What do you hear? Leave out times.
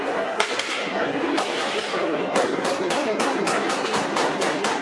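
Sustained automatic gunfire.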